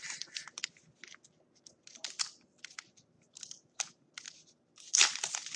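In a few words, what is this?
foil wrapper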